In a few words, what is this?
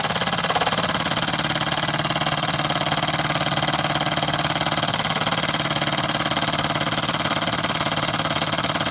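steam engine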